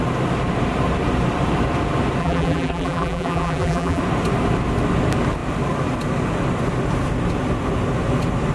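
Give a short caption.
Steady road and engine noise heard from inside a car's cabin while it drives along, mostly low rumble.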